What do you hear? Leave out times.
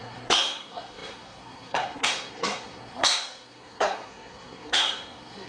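Golf clubs striking balls on a driving range: about nine sharp, cracking hits at uneven intervals, some in quick pairs, over a steady background hiss.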